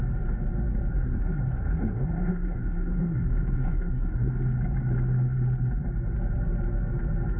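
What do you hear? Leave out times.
A 2019 Can-Am Maverick Trail 800 side-by-side's V-twin engine running under way on a trail, a steady drone whose low hum swells and eases several times.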